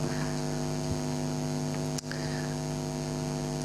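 Steady electrical mains hum and buzz in the sound system, one unchanging chord of low tones, with a single brief click a little after two seconds in.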